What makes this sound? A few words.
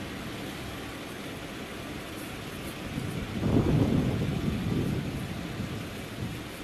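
shotgun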